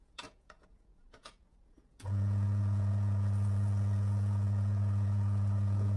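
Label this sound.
electric motor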